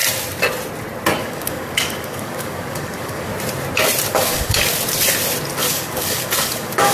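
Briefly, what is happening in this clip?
Onions, sesame seeds and dried red chillies sizzling steadily in hot oil in a non-stick kadhai, with a wooden spatula clicking and scraping against the pan as they are stirred.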